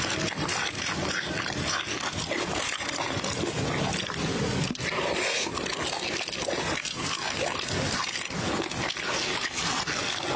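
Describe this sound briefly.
Close-up chewing and lip-smacking of a person eating charcoal-grilled fish and chili sauce by hand: a dense, unbroken run of wet, crackly mouth noises.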